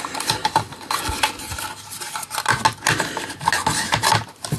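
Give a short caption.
Hard plastic parts of a JOYTOY 09ST FEAR mecha figure clicking, tapping and scraping against each other in irregular bursts as a tight-fitting armour piece is pressed back into place.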